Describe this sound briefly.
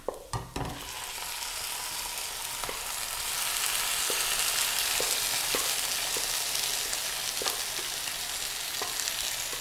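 Boiled beef pieces added to a non-stick pan of fried crushed dried chillies and shallots.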